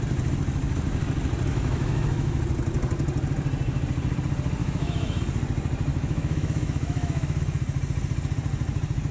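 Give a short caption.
Triumph Scrambler 400's single-cylinder engine running steadily while ridden in slow city traffic. Vehicle horns honk a few times.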